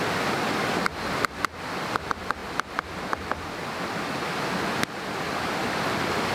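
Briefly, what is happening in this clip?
Steady rushing of flowing water, like a stream.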